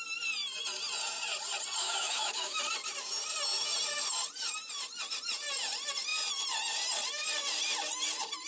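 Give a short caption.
Small handheld cut-off wheel whining as it cuts through a rusted sheet-steel car floor pan, its pitch wavering up and down as the wheel loads and frees up in the cut.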